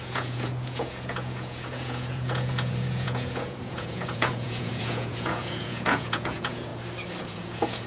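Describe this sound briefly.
Cloth rag rubbing and buffing a plastic car headlight lens: continuous scratchy rubbing with scattered small clicks. The rag is damp with carburetor cleaner, which softens the oxidised plastic so the buffing smooths and clears the lens.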